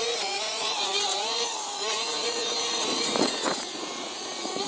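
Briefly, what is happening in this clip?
Two-stroke brush cutter engine running, its pitch rising and falling as throttle and cutting load change.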